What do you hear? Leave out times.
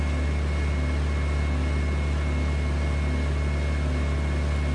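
Vermeer D16x20 Series II horizontal directional drill running steadily at high revs under its diesel engine.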